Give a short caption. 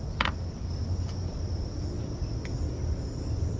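Chorus of bush insects.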